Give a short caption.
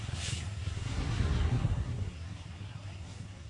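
A motor vehicle passing.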